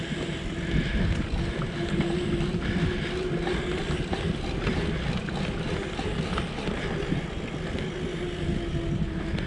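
Bicycle rolling along a paved trail, heard through a GoPro Hero 7 Black with wind rushing over its microphone: a steady rumble of the tyres on asphalt with a steady hum.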